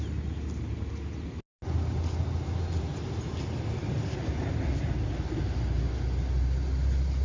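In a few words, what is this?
truck engine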